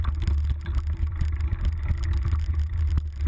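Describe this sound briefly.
Mountain bike rolling downhill on a leaf-covered dirt singletrack, heard through a handlebar-mounted action camera: a steady low rumble with the bike clattering over bumps.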